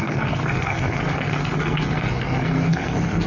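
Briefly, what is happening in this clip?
A pan of fish broth simmering on the stove: a steady bubbling with faint small pops.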